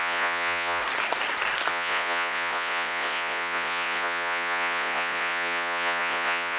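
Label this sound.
applause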